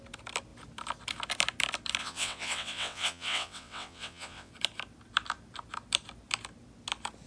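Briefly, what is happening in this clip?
E-Yooso mechanical keyboard with red linear switches being typed on in quick runs of key clacks, with brief pauses between runs.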